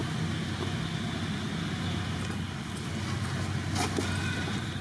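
A motor vehicle's engine running steadily with a low hum, with a few sharp clicks about four seconds in.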